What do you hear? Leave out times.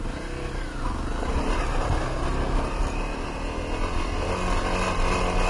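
Dual-sport motorcycle engine running and revving as it is ridden up a rough dirt trail.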